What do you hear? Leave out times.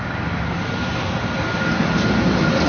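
Road traffic passing on a wide road.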